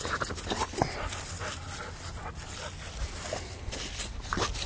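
An American Bully-type dog panting and snuffling close to the microphone, with scattered rustling and scuffing.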